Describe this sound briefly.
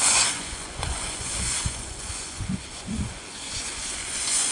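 Skis swishing and scraping over snow.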